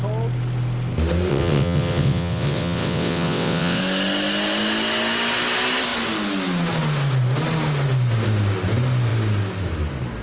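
Turbocharged Honda B18 non-VTEC four-cylinder on a hub dyno making a full-throttle pull. It idles for about a second, then the revs climb steadily for about five seconds toward roughly 7,300 rpm with a high whine rising with them, then fall back to idle over the last few seconds.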